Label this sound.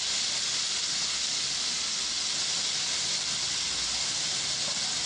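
frying chicken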